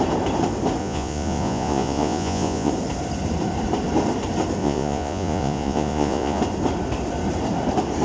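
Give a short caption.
Keikyu 1500-series electric train slowing into a station across a level crossing.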